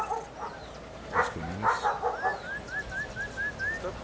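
German Shepherd dog barking twice, about one and a half seconds in, then a quick run of short, rising, high-pitched chirps, about five a second, near the end.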